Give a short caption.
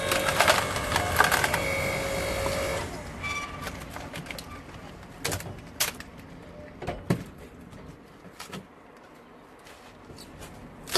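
AL-KO KHS 5204 electric hydraulic log splitter.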